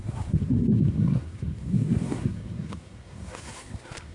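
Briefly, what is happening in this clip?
Footsteps of a person walking while filming.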